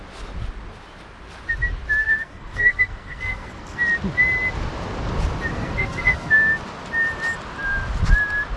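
Someone whistling a tune in short, clear notes that step up and down in pitch, over wind buffeting the microphone.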